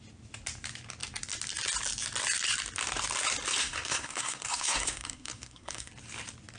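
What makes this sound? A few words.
card pack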